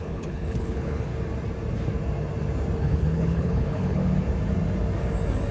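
A Toyota Innova's engine running at idle, a steady hum with an even hiss and a held low tone.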